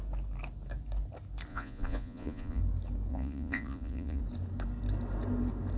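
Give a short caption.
Close-miked chewing and biting of a soft white-bread sandwich spread with speculoos and crunchy Ovomaltine spread: wet mouth clicks and small crunches.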